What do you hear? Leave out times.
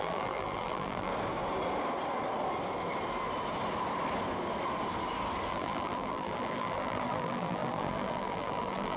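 Freight train of loaded car-carrier wagons, hauled by an electric locomotive, approaching and growing louder.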